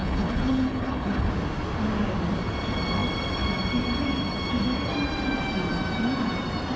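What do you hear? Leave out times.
A train running on rails with a steady rumble.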